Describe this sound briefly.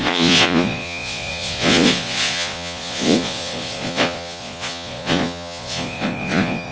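Irregular knocks, clicks and plastic clatter of a commercial dehumidifier being set up by hand, its cord and hose handled against the unit's housing.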